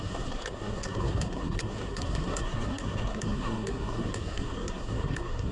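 Spinning reel being cranked to retrieve a cast, giving an even ticking about two or three times a second, over wind buffeting the microphone.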